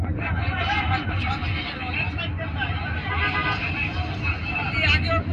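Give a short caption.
People talking close to the microphone over a steady low hum.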